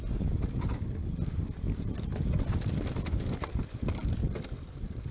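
Mountain bike riding fast down a muddy dirt singletrack, with wind rushing over the microphone as a steady low rumble. The bike gives irregular sharp knocks and rattles as it runs over roots and rocks.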